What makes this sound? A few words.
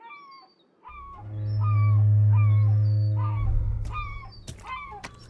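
animal calls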